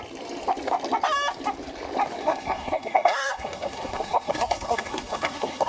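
A flock of chickens clucking steadily while they are being fed corn, with two short, sharper calls standing out, about a second in and again around three and a half seconds.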